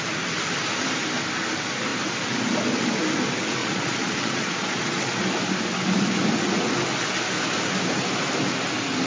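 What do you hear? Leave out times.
Steady rush of running water in the beaver pool, an even hiss with no breaks.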